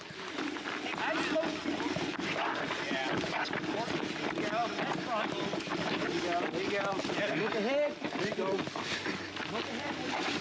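Full-suspension mountain bike rolling down rock slabs: knobby tyres on stone and a steady clatter of knocks and rattles from the bike, with wind on the microphone.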